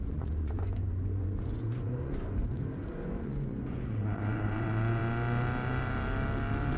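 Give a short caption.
Mazda MX-5's four-cylinder engine and Fujitsubo aftermarket muffler, heard from inside the cabin while driving, the revs rising and falling with the gear changes.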